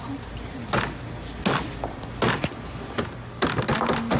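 Scattered sharp taps and clicks of tableware and food being handled on a table, about one a second, then several in quick succession near the end.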